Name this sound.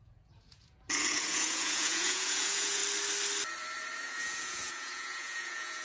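angle grinder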